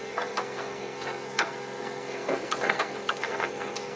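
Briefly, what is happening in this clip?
A motor or engine running steadily.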